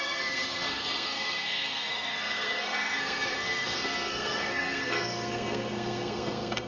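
SawStop table saw ripping a long board: the blade runs with a steady whine under a dense cutting noise. The cutting noise eases off a little past halfway, leaving the saw running, and there is a sharp click near the end.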